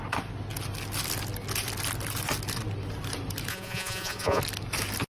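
Handling noise around a plastic satellite receiver box: three sharp clicks or knocks, about a half, two and a half and four and a half seconds in, over a crackling, crinkling rustle and a steady low hum. The sound cuts off abruptly just before the end.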